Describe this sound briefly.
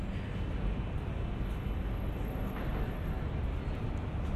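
Busy city street ambience.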